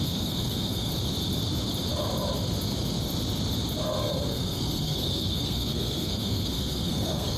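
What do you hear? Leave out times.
Night chorus of crickets and other insects.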